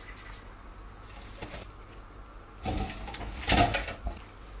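Fresh spinach leaves rustling as a hand packs them into a pot, in two short bursts about three and four seconds in, the second louder.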